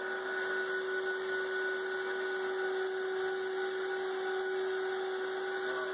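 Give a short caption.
Household vacuum cleaner running steadily with a high, even whine, drawing air through a vacuum-forming table to pull a heated plastic sheet down over a mould.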